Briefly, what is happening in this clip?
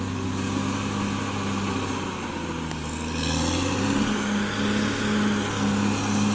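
Caterpillar D6R XL bulldozer's diesel engine working, its pitch dropping and rising several times as the revs change.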